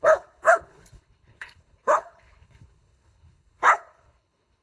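Puppies barking in short, sharp yaps: two quick ones at the start, another about two seconds in, one near four seconds and one more at the end.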